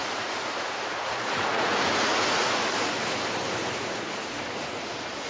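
Low surf breaking and washing up a sandy beach, one wave swelling louder about halfway through.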